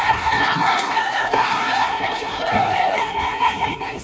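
Several voices of soccer players and onlookers calling and shouting across the pitch, over a steady held tone.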